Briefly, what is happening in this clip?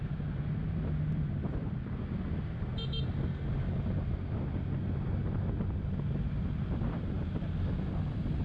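Wind rushing over the microphone on a moving motor scooter, with the scooter's engine and traffic running steadily underneath.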